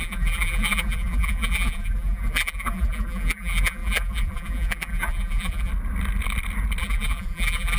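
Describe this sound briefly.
Mountain bike rolling fast down a rough gravel track, heard from a camera riding along: a steady deep rumble of tyres and wind buffeting on the microphone, with constant small clicks and rattles from stones and the bike.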